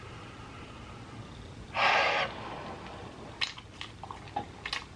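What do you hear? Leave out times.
Close-miked chewing of a mouthful of burger: soft wet mouth clicks and smacks.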